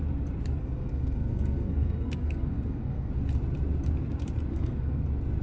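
Steady low rumble of a large truck's idling diesel engine heard inside the cab. Faint scattered clicks and crinkles come from a plastic salad tub and a dressing packet being squeezed over it.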